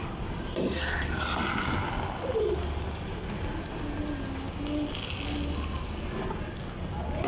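Metal spatula stirring and scraping a thick, sticky purple rice mixture in a pan, with a sharp knock of metal on the pan about a second in and again near the end.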